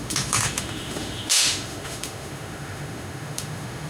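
Steel cake tin being set down inside a pressure cooker: a few light clicks, a sharp knock with a short fading tail about one and a half seconds in, and another sharp knock near the end.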